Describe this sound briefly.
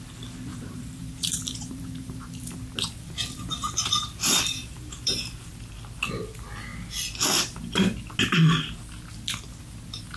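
A person chewing soft food (cheese enchiladas and rice) with wet mouth sounds, mixed with scattered sharp clicks and scrapes of a metal fork against the plate.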